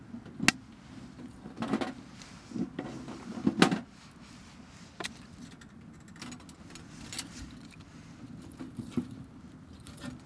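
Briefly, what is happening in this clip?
Wood fire burning in a small steel camping wood stove, crackling with scattered sharp pops.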